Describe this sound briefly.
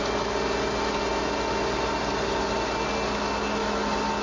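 Bulk feed trailer's hydraulically driven auger system running under the truck's power: a steady mechanical hum with several constant tones under an even hiss.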